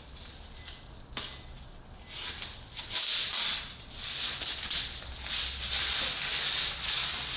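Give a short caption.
Thin plastic sheeting and painter's tape being peeled off a chair seat and bunched up by hand: irregular crinkling and rustling with short tearing rasps.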